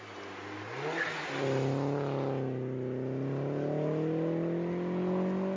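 Mini hillclimb race car accelerating out of a hairpin and pulling away uphill, its engine note climbing steadily in one long pull. Near the end the pitch drops abruptly at a gear change.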